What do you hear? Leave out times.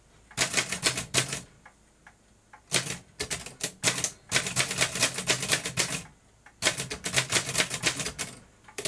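1892 Chicago No. 1 type-sleeve typewriter being typed on: runs of rapid key clacks broken by short pauses.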